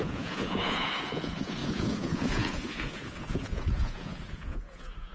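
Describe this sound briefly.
Wind and snow noise rumbling on a helmet-mounted camera's microphone, with a few sharp knocks and faint, muffled voices.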